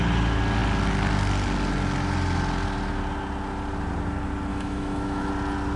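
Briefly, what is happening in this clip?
A light aircraft's piston engine and propeller run steadily at high power during a takeoff.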